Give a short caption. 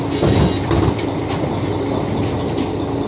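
Mercedes-Benz O530G Citaro articulated bus heard from inside the cabin, its engine and drivetrain running steadily with a low hum.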